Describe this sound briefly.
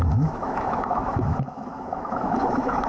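Muffled underwater sound picked up by a camera in a waterproof housing: water sloshing and gurgling against it, with scattered clicks and low knocks from the housing being moved.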